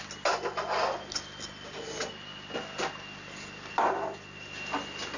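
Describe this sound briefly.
Irregular knocks and clatter of hard household objects, a dozen or so at uneven spacing.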